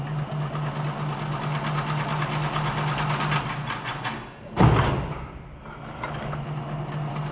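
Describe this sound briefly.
Chain-link fence weaving machine running.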